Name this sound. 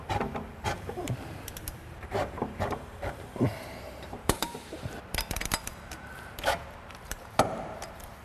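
hand tools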